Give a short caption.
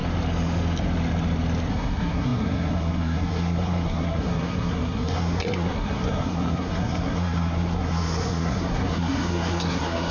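50 hp outboard motor running steadily at low trolling speed, a constant low hum.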